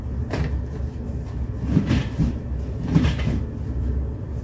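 A click, then two short bursts of rustling and knocking as a mattress is handled and pushed on a metal platform bed frame.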